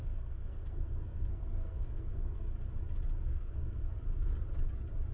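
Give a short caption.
Steady low engine and road rumble inside the cab of a van-based motorhome driving slowly, with scattered light clicks and rattles.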